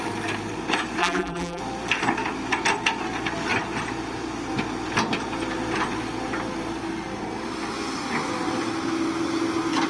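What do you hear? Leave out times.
CAT 312BL excavator's diesel engine running steadily under work, with scattered sharp knocks and cracks from the machine working through brush and rock.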